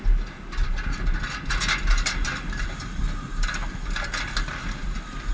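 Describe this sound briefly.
Climbing a steel tower-crane ladder.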